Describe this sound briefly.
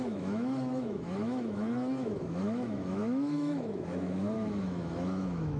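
Snowmobile engine revving up and down again and again as the rider works the throttle through deep powder.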